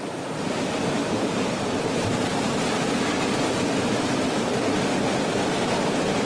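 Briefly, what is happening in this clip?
Ocean surf.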